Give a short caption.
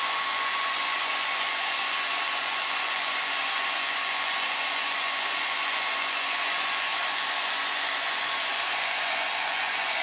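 Handheld blow dryer running steadily on heat, a rush of air with a thin steady whine over it.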